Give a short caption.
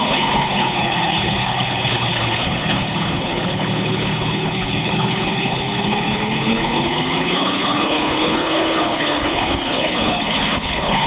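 2004 Kawasaki ZX-10R's inline-four engine at full track pace, revs climbing hard and falling back several times as the rider accelerates, shifts and brakes for corners.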